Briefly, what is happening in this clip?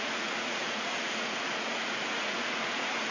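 Heavy rain downpour falling steadily, an even hiss.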